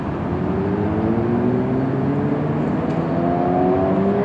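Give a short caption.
A car engine accelerating out of sight.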